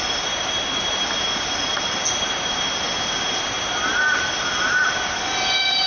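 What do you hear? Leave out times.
Rainforest insect chorus at dusk.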